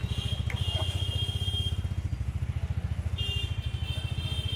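An engine idling with a steady, rapid low throb. A high-pitched whine comes in twice over it.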